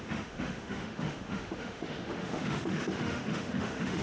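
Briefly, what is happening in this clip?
Steam locomotive hissing at a standstill.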